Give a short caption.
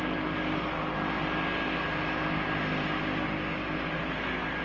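Cessna 208 Caravan's Pratt & Whitney PT6A turboprop engine running steadily at ground idle after start-up, with a steady high whine over a low drone.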